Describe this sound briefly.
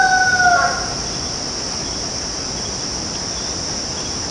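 Three rooster crows.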